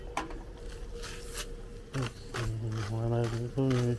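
A man's voice making a drawn-out, wordless vocal sound in the second half, with a sharp click near the start and two short scraping strokes about a second in, over a faint steady tone.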